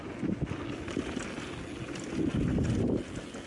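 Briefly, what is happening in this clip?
Downhill mountain bike rolling fast over a dirt and gravel trail: tyre noise on the ground, wind buffeting the microphone, and frequent knocks and rattles from the bike over bumps.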